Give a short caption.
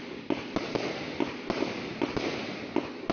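Gemstone Fireworks Destroyer 80-shot barrage firing.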